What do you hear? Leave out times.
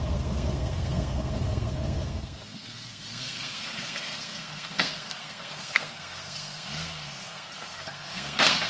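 Off-road rock crawler's engine running loud and close with wind on the microphone.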